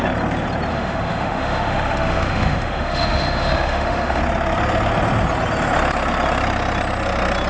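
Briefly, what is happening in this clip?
Farm tractor's diesel engine running under load as it manoeuvres while handling plastic-wrapped silage bales with front and rear bale forks.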